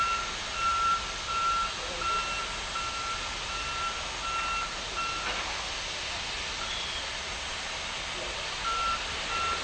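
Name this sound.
cargo loader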